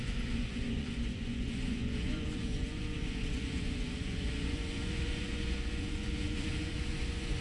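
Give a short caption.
Snowmobile engine running at steady trail speed over a heavy low rumble.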